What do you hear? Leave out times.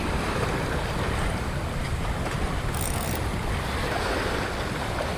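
Surf washing over a rocky shoreline.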